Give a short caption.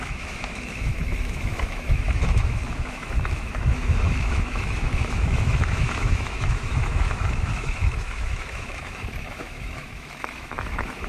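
Wind buffeting the microphone over the rumble of an electric mountain bike riding a rough trail, with scattered knocks and rattles from the bike.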